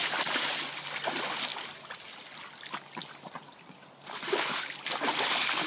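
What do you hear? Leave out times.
Pekin ducks bathing in a small pond.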